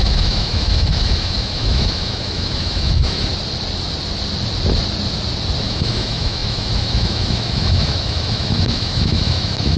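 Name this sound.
wind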